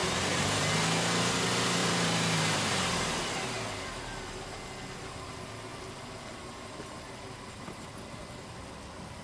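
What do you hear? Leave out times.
Subaru Impreza WRX STi (GDB) turbocharged 2.0-litre flat-four (boxer) engine idling.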